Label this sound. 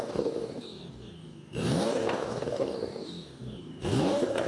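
car exhaust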